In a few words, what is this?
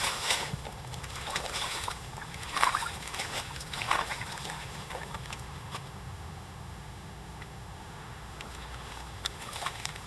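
mud splashing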